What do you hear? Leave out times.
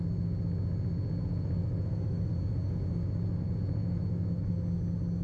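Diesel-electric banking locomotive's engine running steadily with a deep, even drone, with a thin steady high whine over it.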